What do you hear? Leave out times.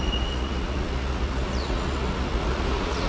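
Steady city traffic and road noise heard while driving, low and rumbling.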